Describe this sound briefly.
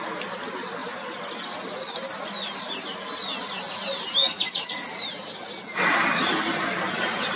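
Small birds chirping and calling repeatedly over a steady background noise.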